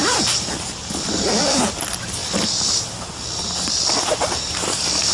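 Zipper being run around a hard-shell first aid case to open it, with handling of the case; the rasp comes in several separate pulls.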